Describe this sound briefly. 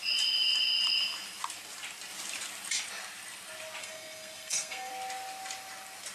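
Model railway layout sounds.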